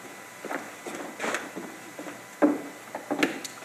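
A few irregular knocks and footsteps on a wooden stage floor, the loudest a sharp knock a little past halfway, over quiet room tone.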